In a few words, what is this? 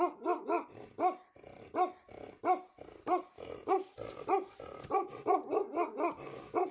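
dog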